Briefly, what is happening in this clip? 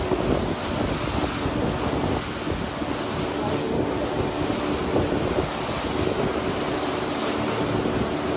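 Small boat under way: a steady engine drone under water rushing past the hull, with wind buffeting the microphone.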